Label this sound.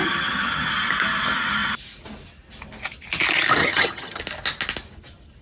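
ice cubes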